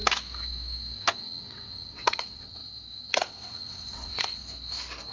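Crickets chirring in a steady high trill, with sharp clicks about once a second.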